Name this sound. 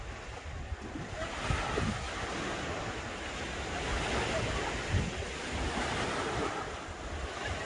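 ocean waves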